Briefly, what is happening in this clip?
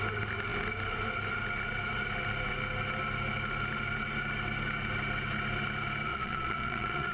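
Open-wheel formula race car's engine running at speed, heard from onboard, its pitch drifting gently up and down through the corners.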